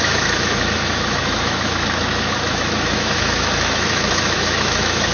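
Road vehicle engine idling steadily: an even low hum.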